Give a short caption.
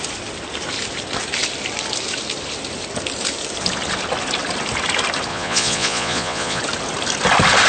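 Water trickling and pouring.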